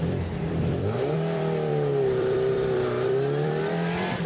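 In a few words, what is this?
car engine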